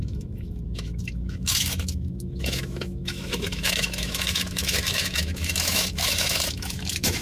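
Paper fast-food wrappers and packaging rustling and crinkling as they are handled, with chewing and the clink of metal bangles, in many short irregular crackles from about one and a half seconds in. A low steady hum runs underneath.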